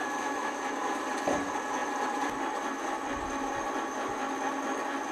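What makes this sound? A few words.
electric winch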